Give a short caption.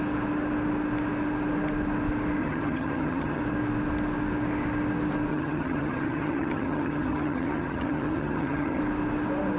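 Steady mechanical hum with a constant low tone, of the kind a fan or air conditioner makes near the microphone.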